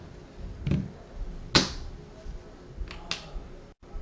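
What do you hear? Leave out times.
Tegu magnetic hardwood blocks clicking together as they are snapped onto one another: about twenty sharp wooden clicks at irregular intervals.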